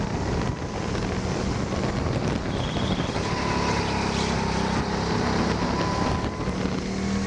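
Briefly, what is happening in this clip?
Rental go-kart running hard around a track, heard from onboard: its drive note rises and falls repeatedly as the kart accelerates and slows, over a steady hum and a haze of running noise.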